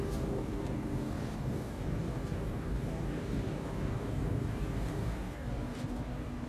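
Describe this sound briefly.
Volkswagen T4 Transporter van driving, its engine and road noise heard from inside the cab as a steady low rumble, with the engine note shifting up and down with the revs.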